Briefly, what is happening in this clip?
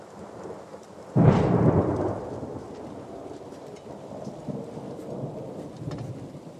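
Thunder close by.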